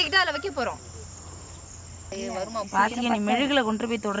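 Voices talking and calling out in two stretches, with a pause in between, over a steady high-pitched hiss.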